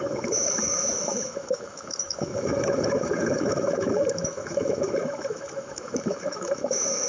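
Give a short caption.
Scuba diver breathing through a regulator underwater: a short hiss of air on each inhale.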